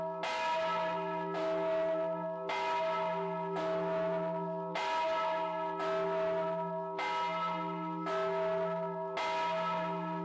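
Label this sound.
church bell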